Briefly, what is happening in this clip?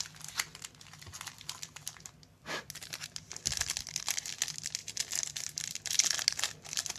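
Foil pack of Bowman baseball cards being torn open and crinkled by hand.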